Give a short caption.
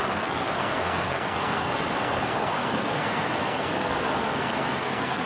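A long string of firecrackers going off: a dense, unbroken crackle of rapid pops.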